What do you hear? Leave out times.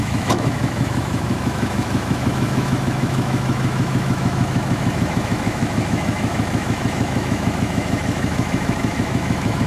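3.0-litre turbo-diesel outboard motor running steadily under load, pushing the boat along at low speed, with a fast, even pulse to its beat.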